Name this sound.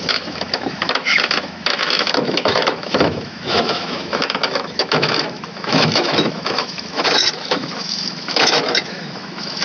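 water lapping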